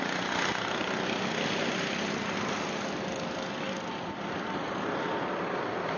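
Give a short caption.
Go-kart engines running around a circuit: several karts pass in turn, the engine note swelling louder and fading as each goes by.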